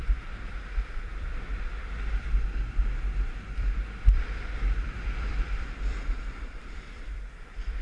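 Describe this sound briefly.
Wind buffeting a moving camera's microphone in a steady low rumble, over the hiss and scrape of skis running and carving on groomed snow, which rises and falls through the turns.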